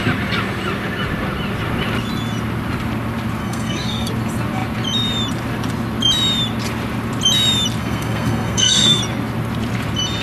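A bird giving a series of short, slightly falling high calls, one every second or so, loudest from about five and a half to eight and a half seconds in, over the steady low hum of an idling engine.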